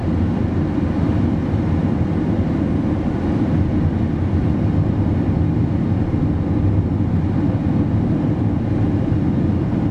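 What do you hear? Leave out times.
Steady low rumble of a car driving at highway speed, tyre and wind noise without a break.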